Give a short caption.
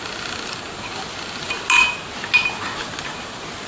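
A spoon clinking and tapping against a bowl while stirring water.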